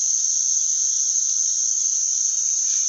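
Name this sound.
insects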